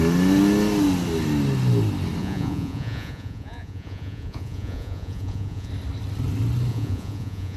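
Pickup truck engine revving up hard and easing off during a tow-strap pull to free a truck stuck in mud, then running lower with a short second rise of revs near the end.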